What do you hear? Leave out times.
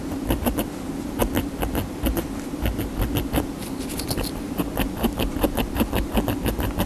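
Bamboo ear pick scratching on a wired earbud.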